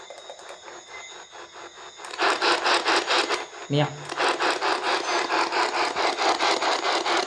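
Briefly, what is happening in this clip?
P-SB11 spirit box radio sweeping the AM band: radio static chopped into rapid pulses as it jumps from station to station.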